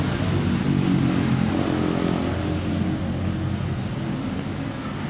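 Motor vehicle engine running with a steady low hum, loudest about a second in and slowly easing off.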